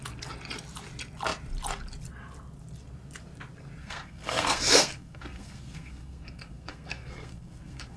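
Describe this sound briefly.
Close-miked biting and chewing of a shrimp burger.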